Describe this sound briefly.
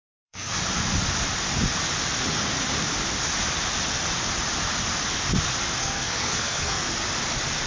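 Heavy rain falling in a steady, even hiss.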